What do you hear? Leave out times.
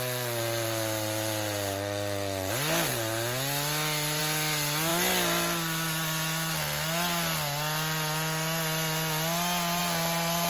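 Echo CS-4510 two-stroke chainsaw cutting through logs at steady high revs.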